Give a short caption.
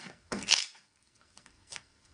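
Slime being pressed, peeled up and squeezed by hand on a tabletop: a string of short, irregular sticky squishes and crackles.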